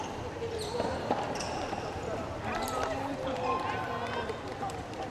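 Rackets striking the ball in a rally, two sharp knocks about a second and a half apart, among players' calls and voices echoing in a large sports hall.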